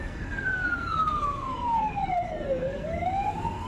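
Ambulance siren sounding a slow wail: one long tone that slides down for about three seconds, then climbs back up, over road noise.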